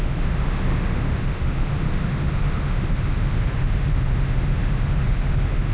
Night walk in the alley, Went to the main road from the alley, Traffic Sound
Binaural recordings
Zoom H4n+ Soundman OKM II
Taipei City, Taiwan, 17 February 2014